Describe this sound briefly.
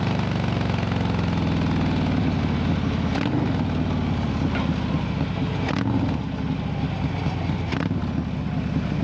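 Harley-Davidson Low Rider ST's Milwaukee-Eight 117 V-twin through an SP Concept big bore exhaust, stage 2 with a Cyclerama 483 cam, heard while riding. The engine pulls up through the gears in quick rising sweeps, each cut off by a shift.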